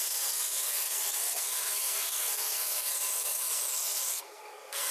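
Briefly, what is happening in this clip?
High-pressure water spray from a pressure washer hitting a flagstone patio as a loud hiss. It starts and stops abruptly several times, in long spells and short bursts.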